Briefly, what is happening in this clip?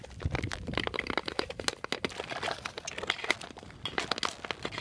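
Ice skate blades scraping and gliding over black lake ice, a steady run of scrapes, clicks and crackles.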